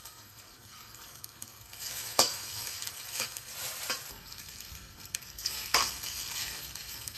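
Noodles sizzling in hot oil in a steel wok, stirred and turned with a metal slotted spatula that scrapes and knocks against the pan. There are two sharp clinks, about two and a half and five and a half seconds in.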